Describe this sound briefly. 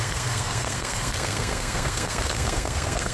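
Wind rushing over the microphone with a steady low rumble of road and engine noise, recorded from a vehicle moving at highway speed.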